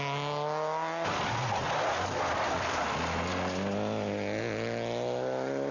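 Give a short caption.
Rally car engines revving hard as the cars pass one after another. The pitch climbs and drops repeatedly through gear changes and lifts.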